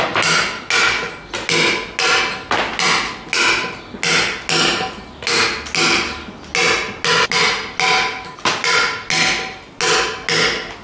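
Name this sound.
hammer and chisel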